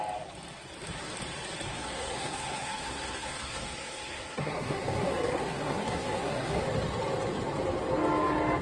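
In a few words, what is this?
model train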